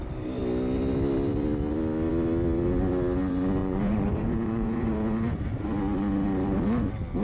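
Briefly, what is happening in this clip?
Kawasaki KX85 two-stroke dirt bike engine heard from on board, revving up again and again with the pitch rising and falling back at each gear change.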